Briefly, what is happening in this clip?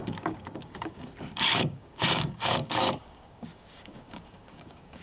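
Rubbing and rattling as a rubber fuel hose and its clamps are handled.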